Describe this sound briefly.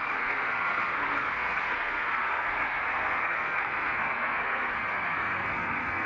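Loud, steady rushing hiss with no distinct events, strongest in the upper middle of the range.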